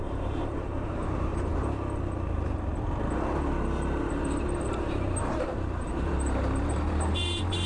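Motorcycle running at highway speed, with wind rumbling on the microphone over the engine note. A vehicle horn honks twice near the end.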